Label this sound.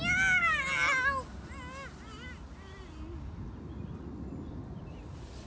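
child squeal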